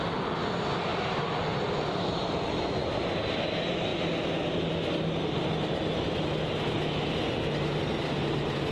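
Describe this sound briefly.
Boeing 737-800's CFM56-7B turbofan engines running steadily as the airliner taxis.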